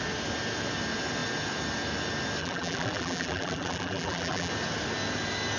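Class 357 electric multiple unit train running at steady speed: a constant rumble with faint steady high whining tones over it.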